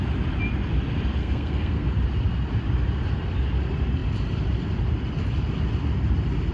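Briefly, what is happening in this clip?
Canadian Pacific freight train of covered hopper cars rolling past slowly, a steady low rumble of steel wheels on rail.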